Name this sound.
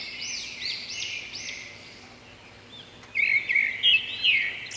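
birds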